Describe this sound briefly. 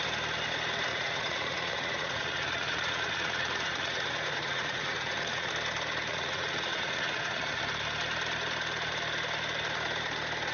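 Ford 860 tractor engine running steadily while its sickle bar mower cuts oats.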